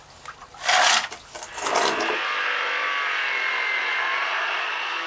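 Two loud knocks, then a corded circular saw cutting through an old wooden plank: a steady, loud cutting noise that lasts about three seconds and stops at the end.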